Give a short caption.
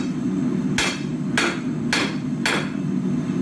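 Hand hammer striking a hot mild steel bar on an anvil while tapering it.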